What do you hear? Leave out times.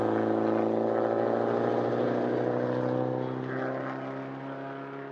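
Porsche 944 Turbo Cup race car's turbocharged 2.5-litre four-cylinder engine accelerating hard up the hill, engine note rising.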